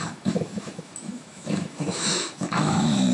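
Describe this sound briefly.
British bulldog growling in repeated bouts while it mouths and tugs a plush cow toy; this is play growling, not aggression. Short scuffing noises come between the growls.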